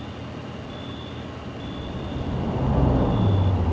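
A motor vehicle passing by: a low engine rumble that builds about two seconds in, is loudest near three seconds and begins to fade by the end, over a steady hiss of rain.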